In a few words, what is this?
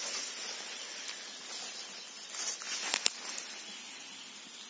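rustling grass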